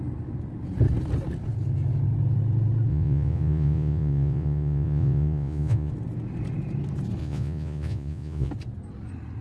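Car engine and road noise heard from inside the moving car's cabin. The engine's low drone grows louder about a second in and eases off about five and a half seconds in, with a few light knocks.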